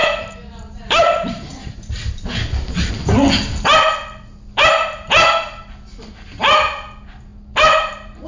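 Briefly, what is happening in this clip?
American Eskimo dog barking repeatedly in excitement after a bath.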